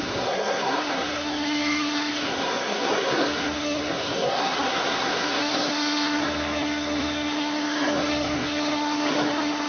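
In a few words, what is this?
vacuum cleaner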